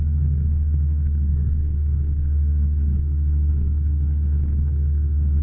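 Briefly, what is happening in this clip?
Bass boat running fast across open water: a loud, steady engine drone held at constant speed, with water rushing past the hull and wind on the microphone.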